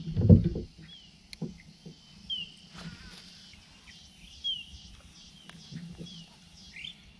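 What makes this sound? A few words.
bird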